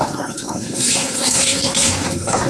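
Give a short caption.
Pork sinigang broth with okra at a rolling boil in an open pressure-cooker pot, bubbling steadily.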